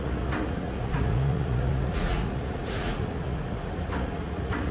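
Floppy drive faintly clicking as its read head steps during a Windows 98 ScanDisk surface scan. There are single clicks about half a second apart near the start and again near the end, two short hissing bursts in the middle, and a low hum about a second in.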